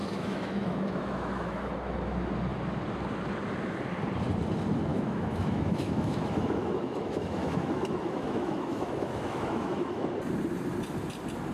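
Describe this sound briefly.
Stuttgart Stadtbahn DT8 light-rail car running past over junction trackwork, its wheels clattering over the points, with a steady low tone at times.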